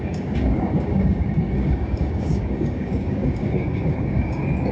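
Passenger train running along the track, heard from inside a sleeper coach: a steady rumble of wheels on rails with scattered light clicks and a faint steady high whine.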